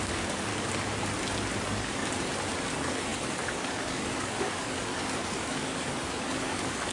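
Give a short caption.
Heavy downpour of rain falling steadily.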